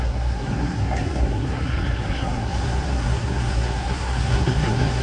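Steady low mechanical rumble, with a short high rising-and-falling cry about one and a half seconds in.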